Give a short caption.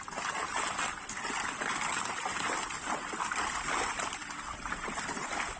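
Continuous irregular splashing and sloshing of a dense catch of live fish thrashing in a seine net in shallow water as they are handled and scooped out by hand.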